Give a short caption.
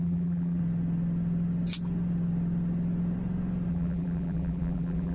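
Chevrolet Silverado's 6.0-litre V8 pulling under light throttle while towing a loaded car trailer, heard from inside the cab. The engine note climbs steadily.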